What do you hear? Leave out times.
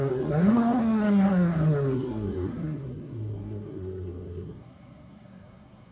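Cupra Ateca's 2.0 TSI four-cylinder engine free-revving at standstill through an exhaust with a retrofitted Active Sound generator: six quick revs in three pairs, each rising and falling back to idle.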